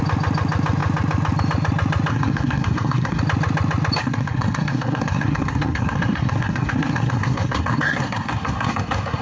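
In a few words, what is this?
tractor engine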